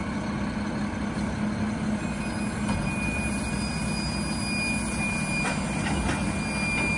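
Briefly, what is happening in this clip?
Mack LEU garbage truck with a McNeilus Autoreach side-loading arm, its diesel engine running steadily.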